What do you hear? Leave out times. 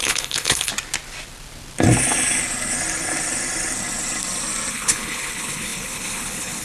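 Fidget spinner spun on a glass tabletop with a fingertip.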